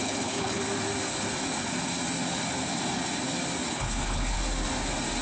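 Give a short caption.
Industrial biomass pellet burner firing at full flame: a loud, steady rushing noise of the flame and its combustion-air blower.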